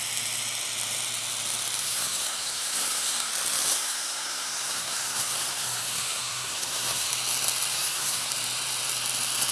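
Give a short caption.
Small handheld blowtorch hissing steadily as its blue flame plays on a wedge of blue cheese.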